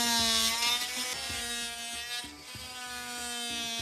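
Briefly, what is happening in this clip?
WORX Sonicrafter oscillating multi-tool with an end-cut blade, plunge-cutting through drywall.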